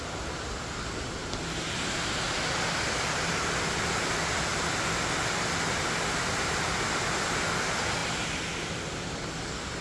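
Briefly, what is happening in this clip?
Steady rushing of Fall Creek's water tumbling over rapids and falls in the gorge below.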